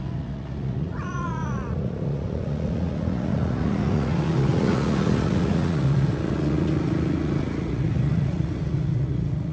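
A calico cat gives one short meow, falling in pitch, about a second in. Under it a vehicle engine hums steadily, growing louder around the middle as it passes.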